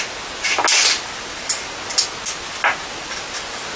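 A few scattered light clicks and rustles, the strongest about a second in: things being handled and moved around.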